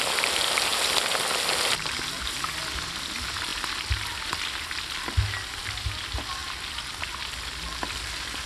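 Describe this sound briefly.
Marinated quail pieces deep-frying in hot oil in a kadai, a loud, steady sizzle of bubbling oil.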